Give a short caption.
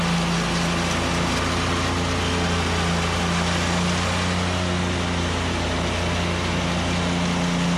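Gasoline engine of a commercial lawn mower running steadily at mowing speed with the blades engaged, cutting grass.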